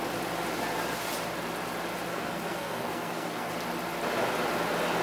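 Steady hiss of hot food cooking on a kitchen range, with a faint low hum underneath; it grows a little louder about three and a half seconds in.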